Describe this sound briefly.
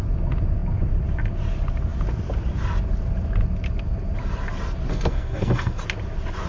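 Car driving on a snowy, slushy road, heard from inside the cabin: a steady low engine and tyre rumble.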